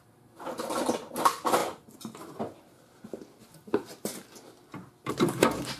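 Pliers clinking and scraping against the cut steel rocker panel as its edge is gripped and bent up: irregular metallic clicks and scrapes, sparse at first and busiest in the last two seconds.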